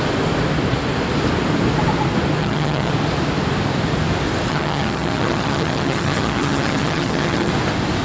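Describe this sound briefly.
Ocean surf breaking and washing in, a steady, even rushing noise with no letup.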